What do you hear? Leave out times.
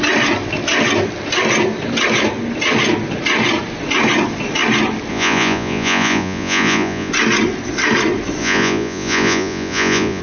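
Automatic packing machine running, wrapping small pieces in film.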